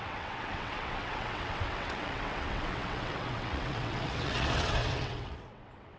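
A pack of racing bicycles rushing past, tyres and freewheels making a steady hiss, then a motorcycle riding by close, its engine loudest about five seconds in. The sound drops away abruptly just before the end.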